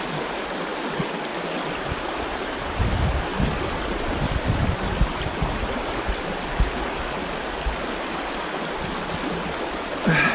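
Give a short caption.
Small trout river flowing, a steady even rushing of water, with a few short faint sounds here and there.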